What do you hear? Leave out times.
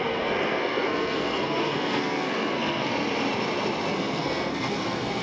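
A Boeing 747-400 freighter's four jet engines at takeoff power as it lifts off and climbs away: a loud, steady roar with a slowly falling whine.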